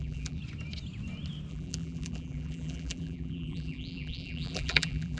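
Outdoor open-water ambience with a steady low rumble and scattered light clicks from the fishing rod and reel being handled. A bird gives a quick run of about four falling chirps a little past the middle.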